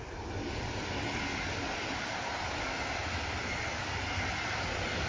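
Double-deck regional passenger train passing close by: a steady rush of wheels on rails and displaced air that swells about half a second in and starts to fade at the very end, with wind buffeting the microphone underneath.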